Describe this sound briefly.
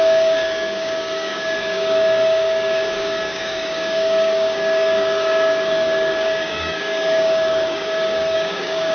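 Shark upright vacuum cleaner running steadily over an area rug, a motor hum with a high whine.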